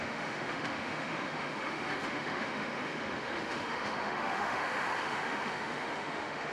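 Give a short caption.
Freight cars of a BNSF mixed train rolling past, their steel wheels running on the rails in a steady noise.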